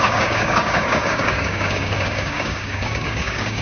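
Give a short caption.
Steam locomotive and its carriages passing close by on the track.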